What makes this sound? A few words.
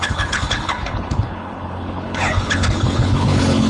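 motorcycle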